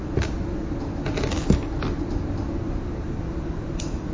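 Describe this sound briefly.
Plastic toy pieces clicking and knocking now and then as they are handled, over a steady low hum.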